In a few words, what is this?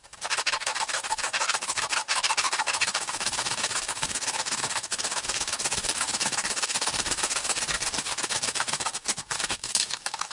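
hand saw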